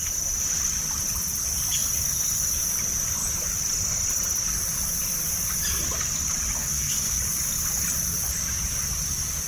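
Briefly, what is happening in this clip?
Steady insect chorus, a continuous high chirring of crickets, over a low steady rumble.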